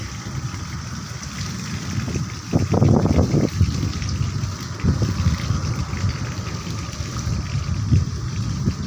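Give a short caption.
Rain falling steadily, with two short, louder low rumbles.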